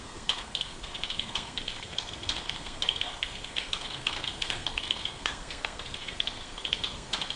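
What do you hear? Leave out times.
Typing on a computer keyboard: a quick, uneven run of keystroke clicks with brief pauses between bursts.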